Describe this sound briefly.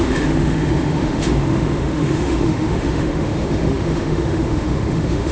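Steady mechanical running noise of a semi-automatic flatbread line, its dough-rolling machine and oven, with a few sharp clicks.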